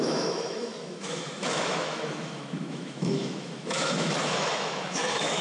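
Hardball doubles squash rally: the hard ball struck by rackets and smacking off the court walls, sharp impacts about once a second, each with a short echo.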